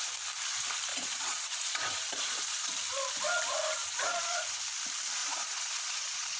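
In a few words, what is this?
frying food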